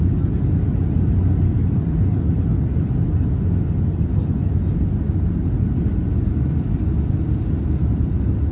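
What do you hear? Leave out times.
Boeing 737-900's CFM56-7B jet engines at takeoff thrust, heard inside the cabin over the wing during takeoff and initial climb: a loud, steady low rumble.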